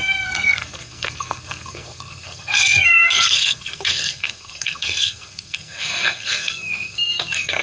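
A cat meowing a few times, the loudest call about two and a half seconds in. Metal fork clinks and scrapes on a steel plate, with chewing, run through it.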